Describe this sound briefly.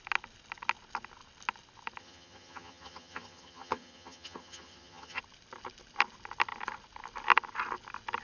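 Underwater ambience heard through a camera housing.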